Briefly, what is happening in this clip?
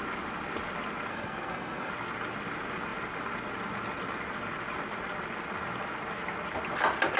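Minestrone soup simmering in a frying pan, a steady bubbling hiss. A few sharp knocks of utensils against the pan cut through it, mostly in quick pairs.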